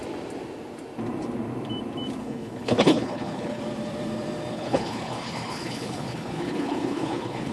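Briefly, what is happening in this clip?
Steady engine and road noise heard inside a car's cabin while driving in town traffic.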